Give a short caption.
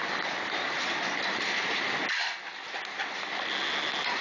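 Bowls knocking and clinking as a small child handles them.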